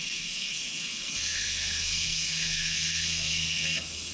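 Summer insects droning in the riverside trees, a steady high buzz with a fainter pulsing call repeating about once a second.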